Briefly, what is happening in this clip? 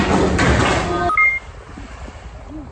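Skateboards rolling on the concrete floor of an indoor skatepark, with knocks and clacks of boards.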